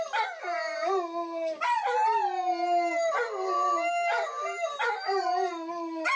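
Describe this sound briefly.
German shorthaired pointers howling, long wavering howls with more than one voice overlapping, answering a recording of their own howling.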